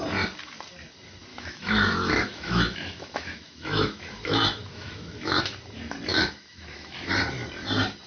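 Pigs grunting: a string of short calls, about one or two a second.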